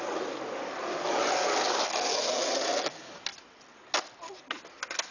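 Skateboard wheels rolling on concrete, a steady rumble that cuts off with the pop of the tail about three seconds in. About a second later comes a loud sharp clack of the board striking, then several lighter clatters.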